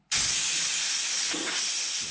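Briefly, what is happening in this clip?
Compressed-air blow gun blasting air over an engine's gear and shaft.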